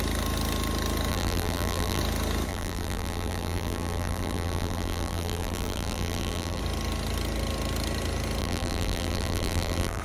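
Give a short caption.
Small garden tractor engines running steadily, heard in several back-to-back clips.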